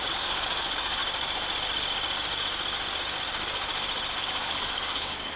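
Pair of Class 20 diesel locomotives with English Electric 8SVT engines running, a steady high turbocharger whistle over the engine noise, fading as they draw away. The sound steps down quieter about five seconds in.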